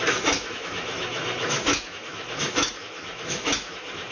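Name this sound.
engine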